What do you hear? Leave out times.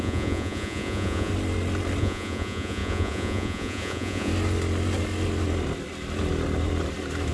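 Dirt bike engine running hard on a trail ride, its pitch rising and falling as the throttle is opened and closed, with short let-offs a few times.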